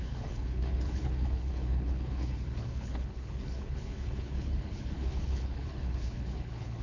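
Toyota Tacoma pickup driving on a dirt and gravel trail, heard from inside the cab: a steady low rumble of engine and tyres.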